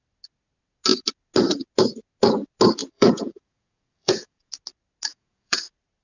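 Rubber brayer rolled quickly back and forth through tacky blue paint, about six short strokes in a row starting about a second in, then a few lighter, sparser strokes.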